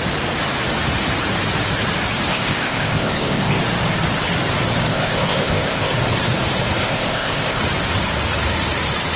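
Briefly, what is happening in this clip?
Steady rushing hiss of outdoor ambience.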